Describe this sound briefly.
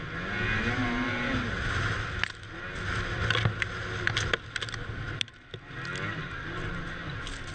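Snowmobile engine heard from the rider's seat, revving up and down as it ploughs through deep powder snow.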